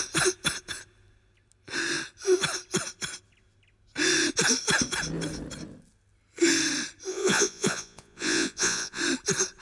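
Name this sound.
crying man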